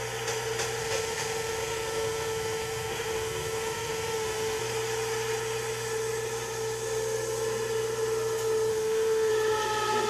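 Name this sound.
range hood fan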